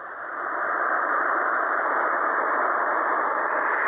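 Tecsun portable shortwave receiver's speaker hissing with steady band noise on 40 m lower sideband, through the narrow single-sideband filter. The station has faded into the noise. The hiss swells over the first second as the volume comes up, then holds steady.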